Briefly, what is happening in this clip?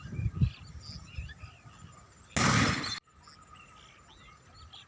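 Many birds calling, with short chirps and whistles scattered throughout over a faint steady drone.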